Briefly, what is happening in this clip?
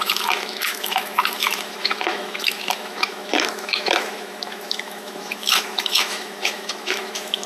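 Close-miked chewing of spicy stir-fried pork cartilage (odolppyeo), with irregular crunches as the gristle is bitten through.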